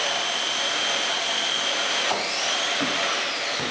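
FRC competition robot's electric motors running with a loud whine that rises and holds steady, dips about two seconds in, climbs again and then eases off, over a steady rushing noise.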